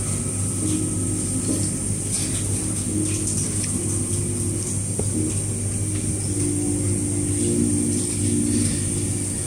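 Restaurant room tone: a steady low hum and a constant high hiss, with faint held tones drifting underneath and a few soft clicks.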